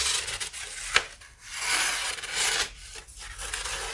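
Yakut knife blade slicing into a sheet of paper, a dry scratchy rasp in two longer strokes with a short tick between and fainter scrapes after. This is a sharpness test of an edge with flaws at the belly and the tip.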